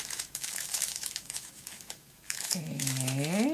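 Clear cellophane gift bag crinkling in quick, dense crackles as it is handled and opened. Near the end a drawn-out hum of a voice slides upward in pitch.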